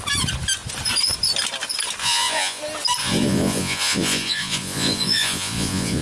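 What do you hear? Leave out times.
Field sound of a draft-animal toolbar working soil: clicks and knocks of the implement moving over the ground, mixed with people's voices.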